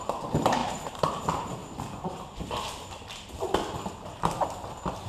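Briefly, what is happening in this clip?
A boxer dog's claws clicking and tapping irregularly on a tile floor as she chases and noses a balloon.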